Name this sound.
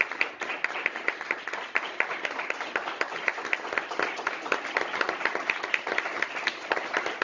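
applause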